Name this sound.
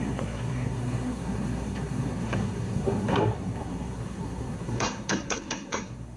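door knock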